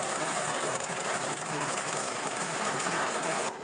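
Ford Jubilee tractor's four-cylinder gasoline engine running steadily as the tractor drives, heard from the driver's seat. Near the end the sound drops suddenly to a quieter level.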